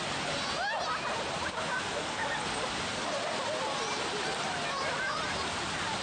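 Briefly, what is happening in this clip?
Steady rush of running water in a shallow park fountain pool, with children splashing as they wade and scattered distant children's shouts and voices over it.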